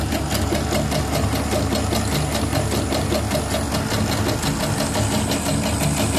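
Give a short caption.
CNY E900 portable embroidery machine running a stitching test, a rapid, steady mechanical chatter from the needle drive. The mechanism still sounds dry all over, and the technician means to trace where the noises come from.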